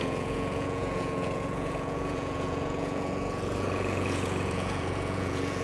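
Four-stroke petrol engine of a large self-propelled Hyundai lawn mower running steadily at medium throttle while cutting grass, a continuous even drone.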